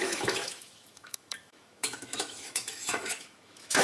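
Two metal forks clicking and scraping against a stainless-steel pot as coils of liver sausage are lifted from their cooking water, in light scattered clicks. Running water fades out in the first second, and a short loud rush of noise comes near the end.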